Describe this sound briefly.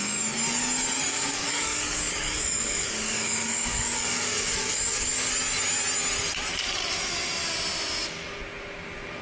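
Toy quadcopter's small motors and propellers buzzing with a high whine as it lifts off and flies, the pitch wavering and drifting as it moves. There is a single sharp click, and the motors cut off suddenly a moment later.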